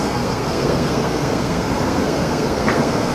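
Steady room noise of a quiet lecture room, a low even hiss with no speech. A faint click comes about two and a half seconds in.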